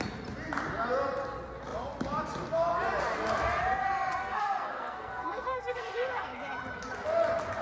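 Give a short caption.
A basketball being dribbled and bouncing on a hardwood gym floor during play, with sharp bounces scattered throughout. Players and people courtside call and shout over it, their voices echoing in the gym.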